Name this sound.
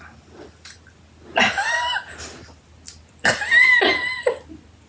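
human voice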